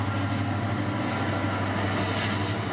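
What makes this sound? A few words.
train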